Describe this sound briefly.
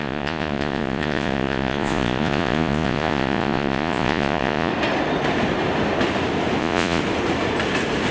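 R160A subway train pulling into an elevated station.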